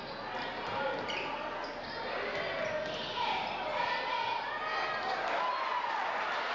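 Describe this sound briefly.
A basketball being dribbled on a hardwood gym floor during play, amid crowd chatter and shouts in a large gym.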